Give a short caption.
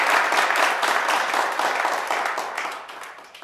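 Audience applauding.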